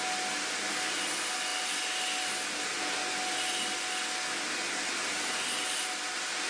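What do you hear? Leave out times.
Handheld rotary carving tools running steadily while their fine bits grind and engrave white nephrite jade.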